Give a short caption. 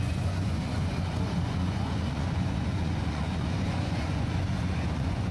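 1977 Chevrolet pickup's gasoline engine running hard at high revs, pulling a weight-transfer sled down the track.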